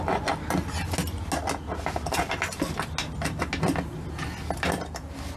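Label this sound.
hand tools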